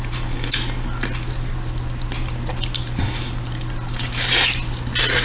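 Close-miked eating of snow crab: chewing and wet mouth sounds with a few short sharp clicks and crackles from picking at the crab meat and shell, over a steady low electrical hum.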